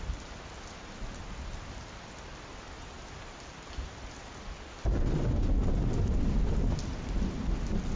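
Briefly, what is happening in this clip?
Steady rain falling with rolling thunder.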